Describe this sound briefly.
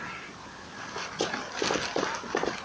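Mostly quiet.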